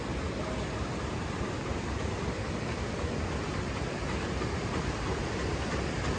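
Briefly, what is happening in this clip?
Steady rushing wind noise on the microphone.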